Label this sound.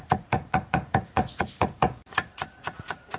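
cleaver chopping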